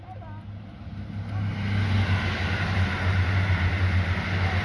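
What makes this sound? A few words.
train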